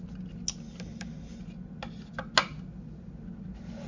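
Several sharp clicks and taps of plastic model-kit parts being picked up, moved and set down on a tabletop, the loudest about two and a half seconds in.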